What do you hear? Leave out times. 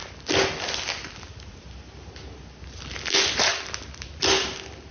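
Fluffy slime studded with foam beads being pressed and poked by hands, its trapped air popping and crackling in quick clustered bursts, with a few short quiet pauses between them.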